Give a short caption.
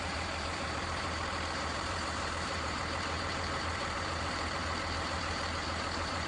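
Caterpillar marine diesel engines running steadily under way, heard from inside the yacht's engine room as a loud, even drone with a thin steady high tone over it.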